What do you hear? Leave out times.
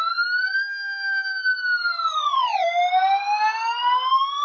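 Fire truck siren wailing.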